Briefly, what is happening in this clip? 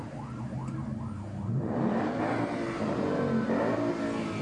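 An emergency-vehicle siren switches back and forth between a slow rising-and-falling wail and a rapid yelp, over the low sound of car engines running in slow traffic.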